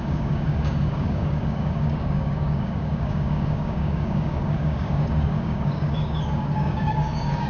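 Inside a British Rail Class 156 Super Sprinter diesel multiple unit on the move: the steady low drone of its six-cylinder Cummins diesel engine and running gear. Faint high-pitched squeals come in near the end.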